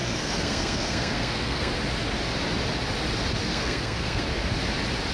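Steady rush of wind and water, with wind buffeting the microphone.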